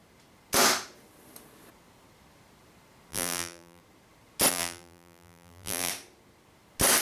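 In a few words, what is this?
airsoft pistol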